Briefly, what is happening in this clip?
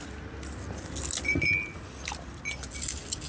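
Close-miked eating by hand: chewing and mouth smacks with sharp clicks.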